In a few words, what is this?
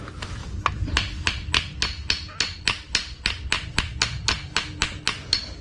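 hammer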